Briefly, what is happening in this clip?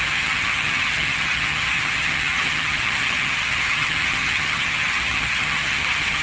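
Small stream bubbling and running steadily, an even rush of water that never breaks or changes.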